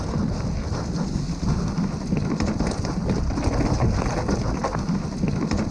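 Mountain bike rolling down a rough, rocky dirt trail: tyres crunching over stones, roots and dry leaves, with a steady stream of quick clicks and rattles from the bike jolting over the bumps.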